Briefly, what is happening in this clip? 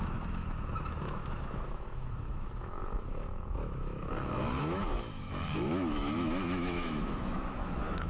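Motocross dirt bike engine under riding load, its revs repeatedly climbing and dropping as the rider accelerates and shifts.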